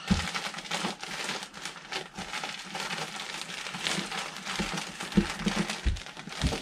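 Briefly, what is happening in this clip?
Crinkling and rustling of fiberglass insulation being wrapped around a metal dryer vent duct by hand, with scattered soft knocks.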